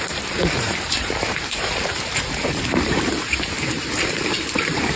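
Rain falling steadily, with scattered drops tapping close by and one sharper tap about three seconds in.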